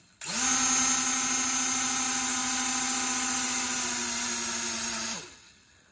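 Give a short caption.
Toy mini quadcopter's small motors spinning its propellers, only three of the four turning, run straight off a phone charger's leads.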